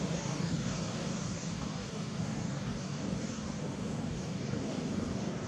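A steady, even rushing noise with no distinct events in it.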